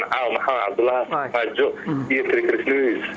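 Speech only: a man talking steadily.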